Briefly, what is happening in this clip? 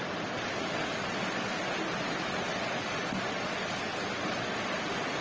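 A steady, even rushing hiss that does not change, with a couple of faint brief clicks.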